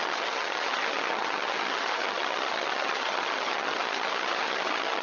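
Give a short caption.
Strong wind above the treeline blowing across the camera microphone.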